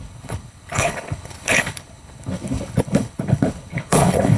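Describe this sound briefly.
Plastic K'nex rods and connectors clicking and snapping together as they are fitted by hand, in scattered short clicks and knocks.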